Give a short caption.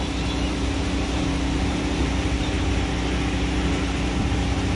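Motorboat engine running with a steady hum over rumbling water and wind noise.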